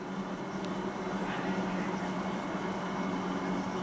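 Electric rack train of the Gornergrat railway running, heard from inside the driver's cab: a steady motor hum at one pitch over the rumble of the running gear, growing louder through the first second and then holding steady.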